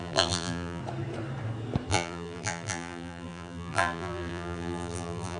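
A steel spoon stirring thick gram-flour batter in a steel pot, clinking sharply against the pot about four times. In the second half, water is poured into the batter from a small steel cup.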